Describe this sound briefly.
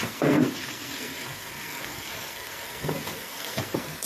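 A few light knocks and clicks of handling vegetables.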